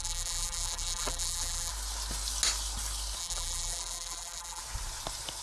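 Chicken curry frying in a stainless-steel pan, sizzling steadily while a spatula stirs it, with small scrapes and one sharp clack of the spatula on the pan a little before three seconds in. A low hum underneath drops away about four seconds in.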